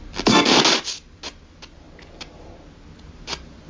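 P-SB7T spirit box scanning FM radio through an ANC-Mini noise filter: a loud rush of static and chopped station sound about half a second in, lasting under a second, then short choppy blips as it jumps between stations.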